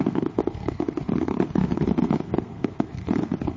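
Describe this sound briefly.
Fireworks grand finale.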